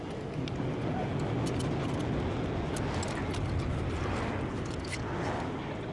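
Light handling noise from threading a plastic zip tie through an aluminium transmission cooler and fitting it against a car's radiator: scattered faint clicks and ticks over a steady low background hum.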